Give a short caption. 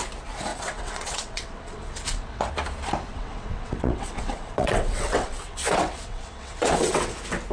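Hands opening a cardboard trading-card box and lifting out foil-wrapped packs: faint, scattered rustles, taps and scrapes of cardboard and foil.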